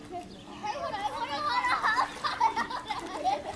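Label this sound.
people laughing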